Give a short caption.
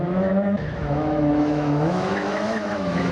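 Fiat Cinquecento rally car's engine revving hard, its pitch climbing and dropping again and again as it is driven flat out through tight corners, with short tyre squeals in between.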